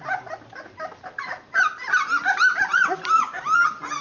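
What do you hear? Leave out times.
Two-week-old Newfoundland puppies whining and yelping: a rapid run of short, high-pitched cries, easing off briefly a few times before picking up again.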